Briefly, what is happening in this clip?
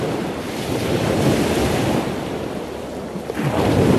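Ocean surf.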